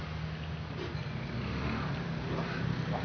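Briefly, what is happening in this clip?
A motor vehicle's engine running close by: a steady low drone over road traffic noise.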